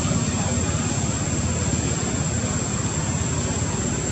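Steady low rumbling background noise with a constant high-pitched whine above it, unchanging throughout.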